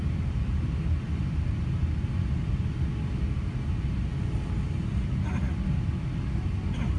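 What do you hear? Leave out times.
Cabin noise of an Airbus A350-900 taxiing: a steady low rumble from its Rolls-Royce Trent XWB engines at taxi power and the rolling airframe.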